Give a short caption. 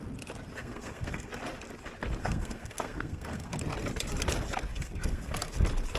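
Giant Reign mountain bike ridden fast down a dirt trail: tyres crunching over dirt and rock while the bike rattles and knocks over rough ground, the loudness rising and falling with the terrain.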